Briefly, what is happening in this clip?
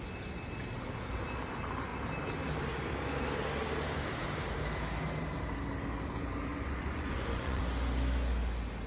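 Roadside outdoor ambience.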